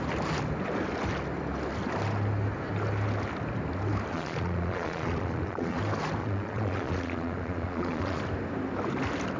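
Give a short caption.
Steady rushing of a wide, high-flowing river.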